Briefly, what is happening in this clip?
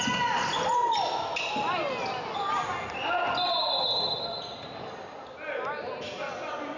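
Basketball dribbling and bouncing on a hardwood gym floor, with players and spectators calling out and talking throughout, all echoing in a large gym.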